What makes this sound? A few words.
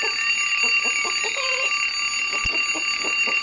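chickens, alarm clock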